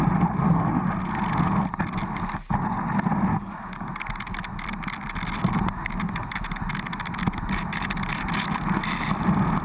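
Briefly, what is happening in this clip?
Skis running fast over snow: a loud, continuous rushing and scraping rumble, picked up by a camera mounted on the ski itself.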